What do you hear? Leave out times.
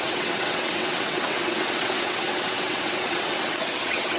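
Steady rushing of a stream and small waterfall, an even hiss of water that jumps in level and tone several times.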